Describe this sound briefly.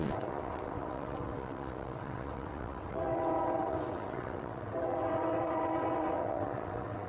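Freight locomotive air horns.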